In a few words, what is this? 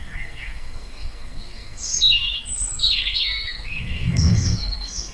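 birds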